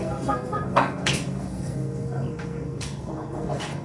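Domestic roosters clucking, with a quick run of short clucks in the first second. A few sharp taps come about a second in and again near three seconds.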